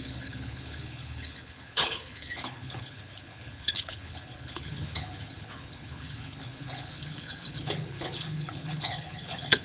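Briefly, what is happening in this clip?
Budgerigars pecking at boiled rice in a clay dish and a metal tray, giving scattered sharp clicks of beak on dish.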